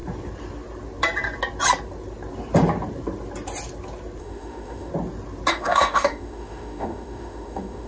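Metal canning lids clinking as they are lifted with a magnetic lid wand and set onto the rims of glass jars. There are several light clicks, the loudest about six seconds in.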